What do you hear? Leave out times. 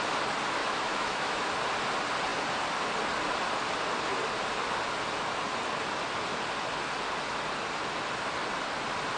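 Heavy downpour of rain falling steadily.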